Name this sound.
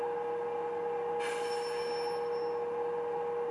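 model locomotive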